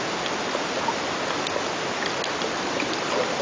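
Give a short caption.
Underwater ambience picked up by a camera submerged in the sea: an even hiss with scattered faint, irregular clicks and ticks.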